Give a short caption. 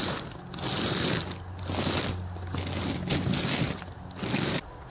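Plastic tarp crinkling and rustling as it is handled and spread out.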